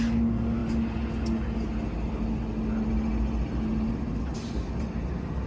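Two GE diesel-electric locomotives, the second a Dash 9-44CW, rolling past close by: a heavy engine rumble with a steady hum that fades about four seconds in, and a few sharp clicks.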